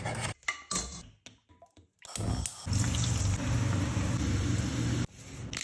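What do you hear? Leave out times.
Kitchen knife scraping and cutting potatoes and artichokes over a cutting board, with light knocks of the blade on the board, over a steady low hum.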